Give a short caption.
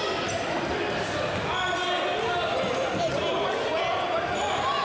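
Basketball dribbling and bouncing on a hardwood gym floor during a game, mixed with the voices of players and spectators, all echoing in a large hall.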